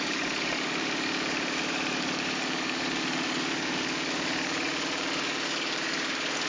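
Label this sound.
diesel engine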